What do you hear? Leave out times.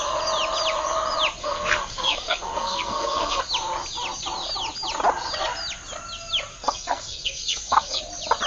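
Birds chirping rapidly and without pause.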